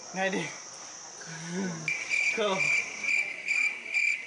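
Crickets chirping: a steady high trill, joined about two seconds in by a louder chirp pulsing about three times a second.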